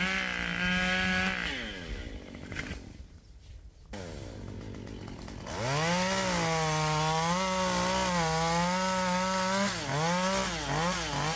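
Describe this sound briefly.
Small two-stroke chainsaw cutting tree limbs.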